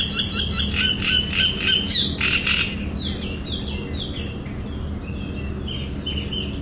Roselière plage Chatillon, Chindrieux, France - Rousserole turdoïde.
Le chant criard de la rousserolle turdoïde un migrateur qui vient d'Afrique. Elle peut chanter jour et nuit.
Auvergne-Rhône-Alpes, France métropolitaine, France, 15 May 2004, 09:30